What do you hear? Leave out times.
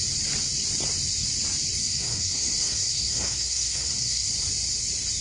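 Steady high-pitched drone of insects in dry bushland.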